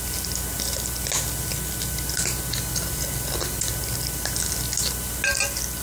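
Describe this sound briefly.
Close-up eating sounds: a metal spoon clinking and scraping on a ceramic plate and soup bowl, with chewing between the scattered, irregular clinks.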